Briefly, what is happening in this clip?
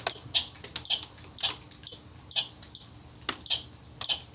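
Red squirrel calling.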